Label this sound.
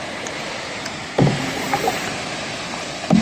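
canoe paddle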